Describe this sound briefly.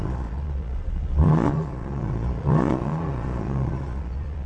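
Mercedes-AMG E63 AMG S twin-turbo V8 engine and exhaust.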